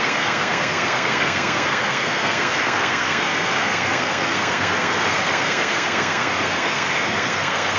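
Heavy monsoon rain pouring down, a steady, even hiss that does not let up.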